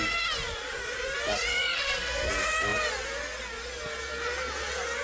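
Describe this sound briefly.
Fuel-powered radio-controlled racing cars' small engines buzzing at high revs, several at once, their pitch climbing and dropping as the cars accelerate and brake.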